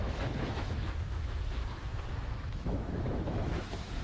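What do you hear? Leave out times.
Snowboard sliding and scraping over sun-cupped spring snow, a continuous hiss that surges and eases through repeated turns, mixed with wind rushing over the camera's microphone.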